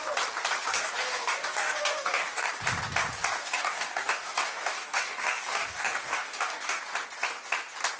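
Audience applauding, with the claps falling into a regular beat. The applause dies down near the end.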